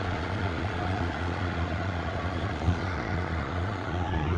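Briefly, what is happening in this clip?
Farm tractor's diesel engine running steadily under load, hauling a heavily loaded sugarcane trolley with its rear wheel churning through mud.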